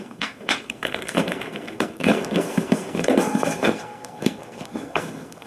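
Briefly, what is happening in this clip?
Hollow plastic ball-pit balls knocking together and rolling on a hardwood floor as a fox terrier noses and paws through them: a stream of irregular light clicks, knocks and rustles.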